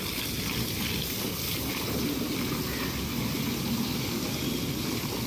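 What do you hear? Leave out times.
Water from a garden hose spraying against a car's side panels and wheel, a steady hiss over a constant low rumble.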